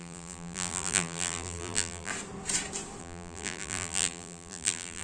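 Pages of a paper instruction booklet being leafed through by hand: a run of irregular short rustles and flicks.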